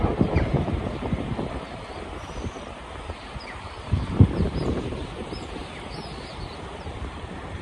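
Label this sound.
birds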